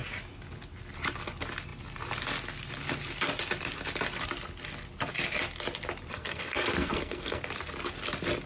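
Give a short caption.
Plastic bubble mailer crinkling and crackling as it is handled and opened.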